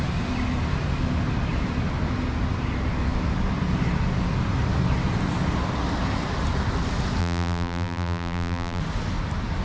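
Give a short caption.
City street traffic on wet pavement: cars passing with tyre hiss over a steady low rumble.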